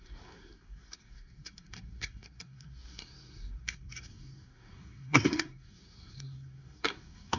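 A screwdriver prying apart a small microwave motor's steel casing: many small metal clicks and scrapes, with a louder metallic clank about five seconds in and two more knocks near the end.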